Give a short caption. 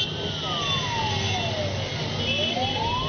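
A stream of motorcycles riding past at low speed, engines rumbling steadily.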